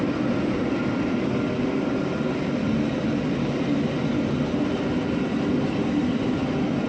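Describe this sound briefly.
Steady running noise of pyrolysis plant machinery.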